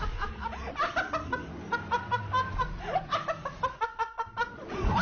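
High-pitched laughter in quick, repeated bursts, about four a second. A loud hissing noise cuts in near the end.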